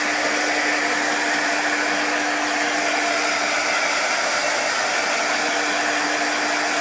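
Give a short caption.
Handheld embossing heat gun running steadily, blowing hot air to dry chalk paste: an even rush of air over a steady motor hum.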